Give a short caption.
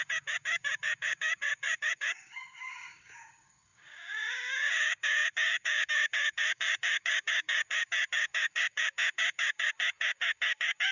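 Red junglefowl rooster crowing.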